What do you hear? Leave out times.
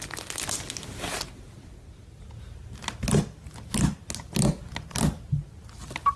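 Slime worked by hand: first a short stretch of crackly kneading of floam slime with foam beads.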